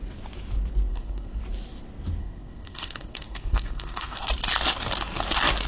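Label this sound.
foil wrapper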